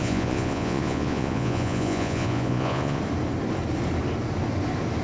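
Sendai Subway Tozai Line 2000 series linear-motor train running at speed through a tunnel, heard from the cab: a steady rumble of wheels on rail.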